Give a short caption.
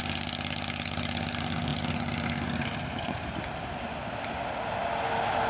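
Suzuki Boulevard C90's V-twin engine running steadily at cruising speed as the motorcycle rides along the road.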